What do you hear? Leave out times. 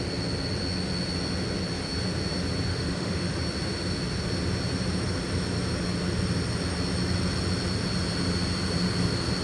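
AG600 amphibious aircraft's four WJ-6 turboprop engines running as it taxis: a steady high whine over a low drone.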